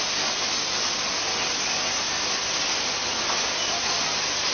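Steady, even hiss of automatic syringe assembly machinery running, with no distinct beats or clanks standing out.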